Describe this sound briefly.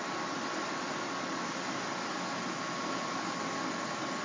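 Steady hum of a running press brake, with a thin steady high tone. A few sharp metallic clicks sound as the sheet and tooling are handled.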